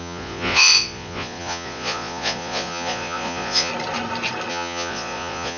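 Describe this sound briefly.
Metal spoon clinking and scraping against a ceramic bowl while eating.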